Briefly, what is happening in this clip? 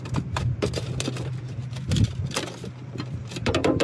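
Soft aluminium roof flashing being pressed and moulded by gloved hands around a pipe on clay tiles, crinkling and crackling.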